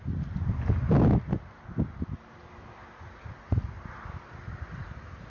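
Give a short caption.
Wind buffeting the microphone in irregular gusts, heavy and low in pitch, with faint voices of people close by.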